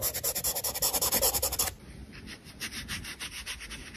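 A pencil scratching on textured paper in rapid back-and-forth shading strokes. After about two seconds the strokes carry on more faintly.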